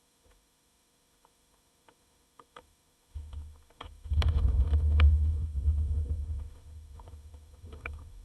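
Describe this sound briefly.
Underwater audio picked up through a camera housing: low rumbling water movement with scattered clicks and knocks.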